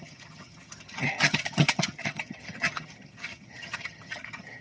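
Snakeheads and other fish thrashing and splashing in shallow water inside a buried earthenware jar as a hand grabs at them: a burst of sharp wet slaps about a second in, then scattered smaller splashes.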